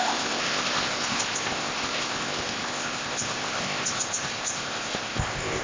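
Steady hiss of light rain, with a few faint high ticks scattered through it.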